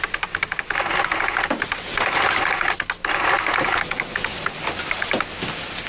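Typing on an office typewriter: keys struck in a quick, irregular run of several strokes a second, thinning out near the end.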